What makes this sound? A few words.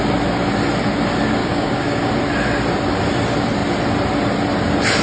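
ventilation fan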